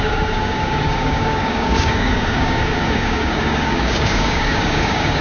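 Film-trailer soundtrack with no dialogue: a dense low rumbling drone under a sustained high tone that slowly rises. Sharp booming hits land about every two seconds, three times.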